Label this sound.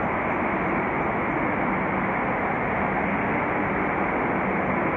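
train station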